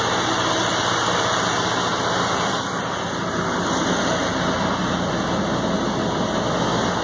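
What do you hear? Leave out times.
John Deere 4045 four-cylinder diesel engine of a Chicago Pneumatic CPG 120 95 kW generator set running steadily, heard with the enclosure doors open.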